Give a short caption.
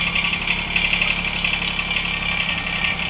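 Kubota BX25D compact tractor's three-cylinder diesel idling steadily.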